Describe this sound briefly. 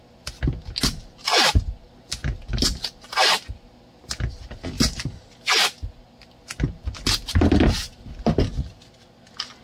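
Hands working blocking material at a workbench.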